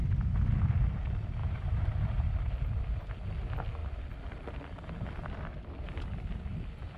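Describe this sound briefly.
Wind buffeting the action camera's microphone while a downhill mountain bike rolls over a dirt trail, with tyre rumble and scattered clicks and rattles from the bike.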